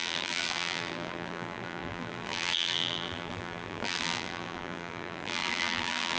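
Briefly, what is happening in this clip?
Cordless drill driving screws into the frame of an art panel, in a series of short bursts with a brief high whine in some of them.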